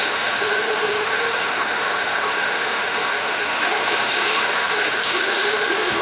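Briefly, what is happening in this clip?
Bathroom sink tap running, with water splashing as a face is rinsed by hand.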